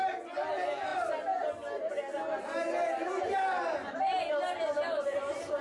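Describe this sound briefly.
A woman praying aloud into a microphone, her voice running on without pause, with other voices under it.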